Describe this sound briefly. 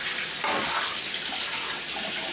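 Kitchen tap running steadily into a sink, as hands are rinsed of grated cheese.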